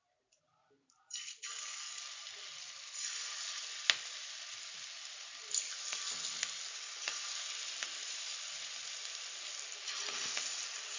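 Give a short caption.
Cabbage pakoras deep-frying in hot refined oil in a kadai.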